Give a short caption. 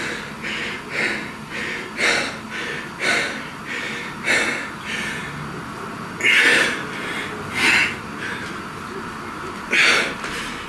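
A man's hard, forceful breaths during a dumbbell lateral-raise set.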